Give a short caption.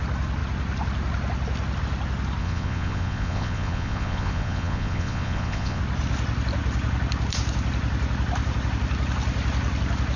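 Shallow stream trickling steadily over its bed.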